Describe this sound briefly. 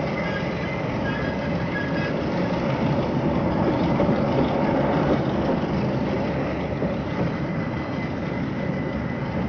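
Train running on the rails, a steady loud rumble with faint whining tones.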